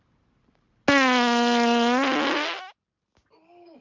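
A loud, steady-pitched fart lasting nearly two seconds, its pitch sagging slightly as it trails off. It is followed near the end by a short, fainter one with a wavering pitch.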